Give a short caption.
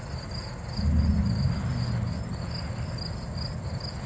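Late-summer crickets and other insects singing: a steady high trill over a regular pulsing chirp.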